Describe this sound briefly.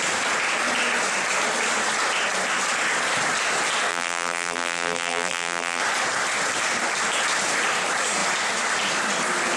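Audience applauding.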